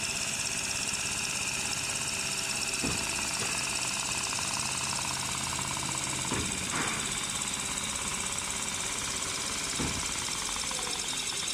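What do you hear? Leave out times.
Richpeace computerized quilting machine running continuously as it sews a zigzag pattern: a steady mechanical whir from the sewing head and frame drive.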